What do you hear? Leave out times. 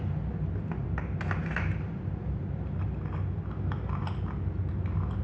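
A metal C-clamp clinking and knocking against a wooden block as it is fitted and its screw turned.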